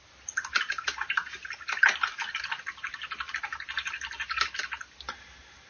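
A paintbrush being swished in a jar of water, about five seconds of small splashing and sloshing as the brush is rinsed. It stops shortly before the end.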